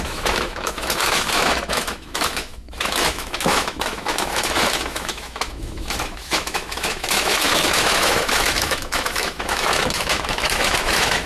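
White paper packaging rustling and crinkling as it is handled and unwrapped by hand, with small clicks and taps against the cardboard box.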